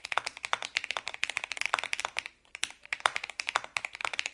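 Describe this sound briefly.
Fast typing on a LEGO-built Kit Adam 60% mechanical keyboard with lubed Akko Lavender tactile switches, tape mod, PE foam and GMK keycaps: a dense, continuous clatter of keystrokes.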